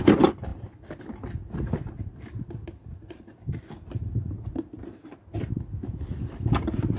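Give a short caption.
Cardboard toy packaging handled and slid apart by hand: rubbing and scraping of cardboard with scattered taps and knocks.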